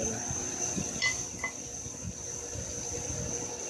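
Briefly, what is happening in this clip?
Bench grinder with a thin disc running steadily, a high steady whine over a low hum, while the cut end of a refrigerant line is held to the disc to take off its sharp edges.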